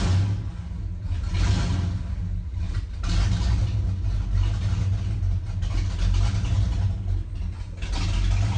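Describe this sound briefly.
Monster truck's engine heard from inside the cab, running cold just after a cold start and revved repeatedly.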